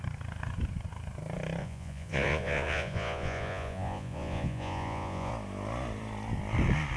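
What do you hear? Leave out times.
Off-road engine running.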